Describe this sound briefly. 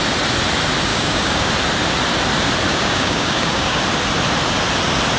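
Brandywine Falls pouring down, heard as a steady, even rushing of falling water.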